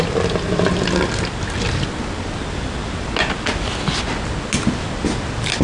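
Vinegar poured from a plastic gallon jug into a plastic spray bottle, a liquid gurgle for about the first second. Then several sharp clicks and knocks of plastic bottles being capped, set down and handled, with a louder knock near the end.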